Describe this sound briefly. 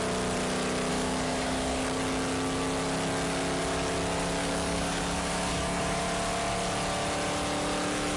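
Stock car's V8 engine held at high revs at racing speed, heard from inside the car over heavy wind and road rush.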